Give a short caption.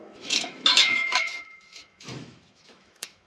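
Light metal clinking and scraping from steel carport purlin channels and a tape measure being handled, in short scattered bursts.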